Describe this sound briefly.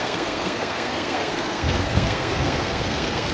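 Shallow rocky mountain stream running over stones, a steady rush of water.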